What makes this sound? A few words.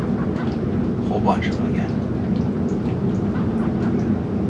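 background rumble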